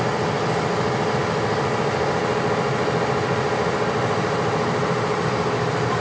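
Steady drone of running machinery in a ship's engine room: a dense, even hum holding several steady pitches, with no change in level.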